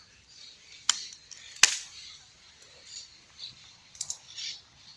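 Birds chirping and calling in short bursts, with two sharp clicks, the first about a second in and the second, the loudest sound, a little under a second later.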